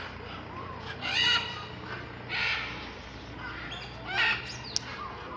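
African grey parrot giving four short, harsh squawks, spaced a second or so apart.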